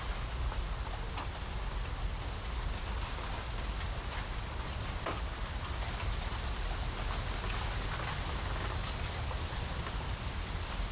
Bamboo grove in Tsuji, Rittō City, Shiga Prefecture, Japan - Wind in Bamboo
Wind passing through a small bamboo grove with some dry and fallen branches, aircraft and nearby traffic. Recorded with a Sony PCM-M10 recorder and two small omnidirectional microphones attached to either side of a backpack lying on the ground.
Rittō-shi, Tsuji, 八王子薬師堂, 13 March